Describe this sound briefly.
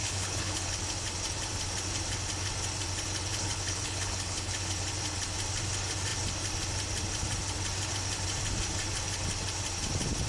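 1976 Chevy Blazer's engine idling steadily.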